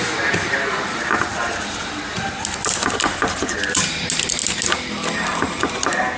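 A run of sharp, irregular clicks and light taps starting about two and a half seconds in and lasting some three seconds, like small hard objects being handled.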